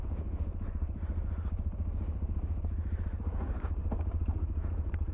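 Sinnis Terrain 125's single-cylinder four-stroke engine running steadily on a green lane, with a few light clicks and knocks about three and a half to four and a half seconds in.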